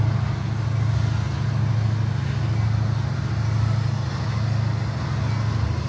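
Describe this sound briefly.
CSX covered hopper cars rolling slowly past on the rails: a steady low rumble of steel wheels on track with a noisy hiss above it, gently swelling and easing.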